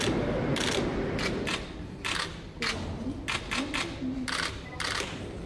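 Press cameras' shutters firing in quick bursts and single clicks, about a dozen irregular volleys, over a low room murmur that fades after about two seconds.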